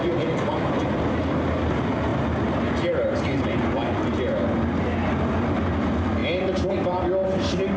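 A pack of USRA Modified dirt-track race cars' V8 engines running hard at racing speed, a loud steady rumble with engine pitches rising and falling as cars pass.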